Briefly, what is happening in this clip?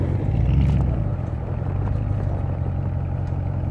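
Farm tractor and pickup truck engines running as the tractor tows the truck, stuck in deep snow, out on a strap.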